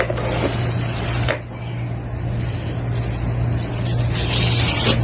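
Several sharp clicks and knocks of hard plastic as a bagless canister vacuum cleaner's body and dust container are handled during assembly, then a short rustle of plastic wrapping near the end, over a steady low hum.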